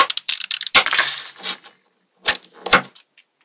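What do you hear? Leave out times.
Small magnetic balls clicking sharply as they snap onto one another, many times over, with short bursts of dense rattling and scraping as strips and blocks of balls are slid and pressed together on a hard table.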